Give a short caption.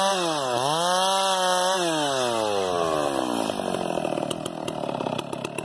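Two-stroke chainsaw at full throttle ripping lengthwise through a large log.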